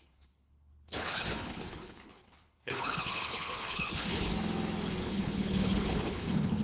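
Predator V-twin gas engine cranked by its electric starter, now working with a relay fitted, and starting. It cranks briefly, catches about two and a half seconds in and runs loudly and steadily, then dies away near the end.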